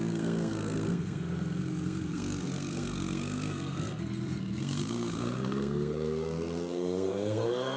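Kawasaki Z900's inline-four running through a newly fitted SC Project full-system exhaust, loud and steady as the bike moves off, then rising steadily in pitch over the last three seconds as it accelerates away.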